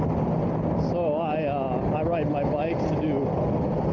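Steady wind and road noise of a 2005 Honda GL1800 Goldwing cruising at highway speed, with its flat-six engine running underneath. From about a second in until near the end, a wavering voice-like sound rides over it.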